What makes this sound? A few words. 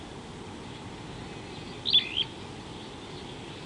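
bird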